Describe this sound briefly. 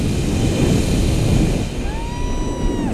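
Airflow rushing and buffeting over the action camera's microphone in flight, a loud steady rumble throughout.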